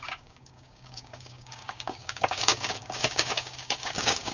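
Plastic shrink-wrap crinkling and tearing as it is pulled off a boxed tablet. The irregular crackling starts about one and a half seconds in and gets busier towards the end.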